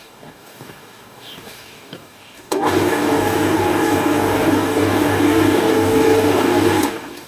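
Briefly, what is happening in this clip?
GMC ML100 wood lathe's electric motor switched on for a power-on test with no workpiece fitted.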